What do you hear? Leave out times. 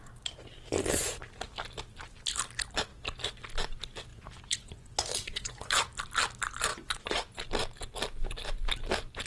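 Close-miked mouth sounds of eating spicy jjapaguri black bean noodles.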